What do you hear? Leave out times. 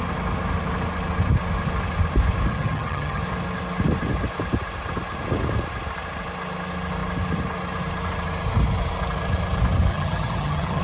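Diesel engine of a DAF XF106 tractor unit, its Paccar 440 bhp Euro 6 engine, idling steadily.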